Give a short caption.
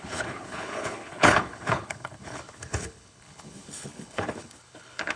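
Plastic outer fairing of a Harley-Davidson Road Glide being fitted back onto the bike by hand: a series of knocks and scrapes as the shell is pushed into place against the inner fairing.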